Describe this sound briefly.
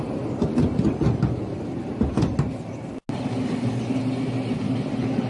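Small open ride-on park train running along its track: a steady engine hum with the carriages rattling.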